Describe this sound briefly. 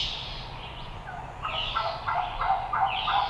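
Songbirds singing in spring woods.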